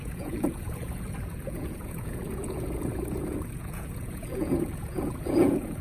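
FMS FCX10 LC80 1/10-scale RC crawler with a brushless motor, whirring in short surges as it creeps over rocks in a shallow stream, with water trickling around it.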